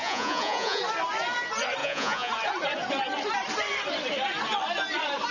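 A group of people talking and calling out over one another at once: a steady, overlapping babble of voices with no single speaker clear.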